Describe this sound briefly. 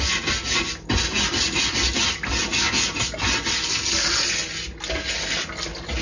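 A plastic dish brush scrubbing the greasy ribbed grill plate of a George Foreman electric grill, quick repeated strokes with water splashing in the sink.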